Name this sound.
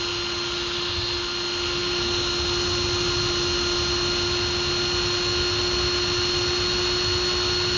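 power tool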